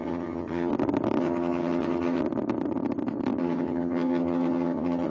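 Delta IV Heavy rocket's three RS-68A engines heard in flight: a steady rumbling roar with a crackle, growing a little louder about half a second in.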